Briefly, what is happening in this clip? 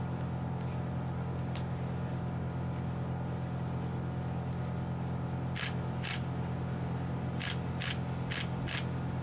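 A steady, low mechanical hum, constant in pitch, with about a dozen sharp clicks in small clusters of two to four.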